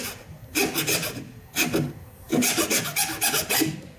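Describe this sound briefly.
Flat hand file rasping small moulded plastic barbs off the plastic grip tube on a motorcycle handlebar. It goes in several bursts of quick back-and-forth strokes with short pauses between.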